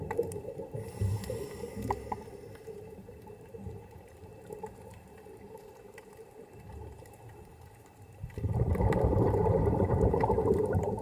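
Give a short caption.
Scuba diver breathing through a regulator underwater.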